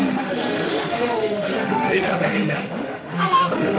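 Restaurant dining-room chatter: many overlapping voices talking at once, with a nearby voice standing out briefly near the end.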